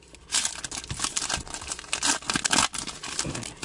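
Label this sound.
foil wrapper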